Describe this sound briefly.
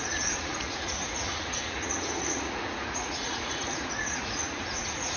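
High, thin chirping of small birds: rapid short notes in a loose, continuous chatter, over a steady low background rumble.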